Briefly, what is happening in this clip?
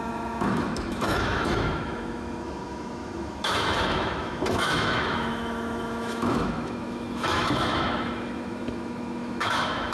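Pipe-bending machine at work.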